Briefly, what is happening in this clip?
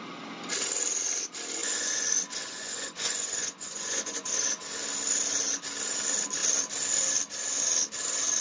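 Long-handled turning tool cutting into a large log spinning on a wood lathe: a steady, rough scraping that pulses in an even rhythm.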